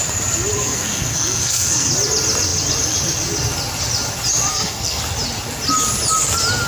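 Forest ambience: a fast series of high chirps, many falling quickly in pitch, runs throughout over a low rumble, with a few faint whistles now and then.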